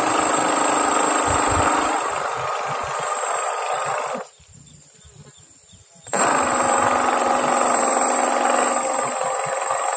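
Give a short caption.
Small electric motor of a homemade jerrycan toy boat whirring steadily as its propeller runs while the boat sits stuck in ditch grass.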